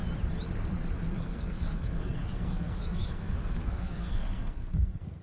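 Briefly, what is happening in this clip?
Outdoor nature ambience: small birds giving quick rising chirps, several in a row, over a steady high-pitched insect drone and a low background rumble.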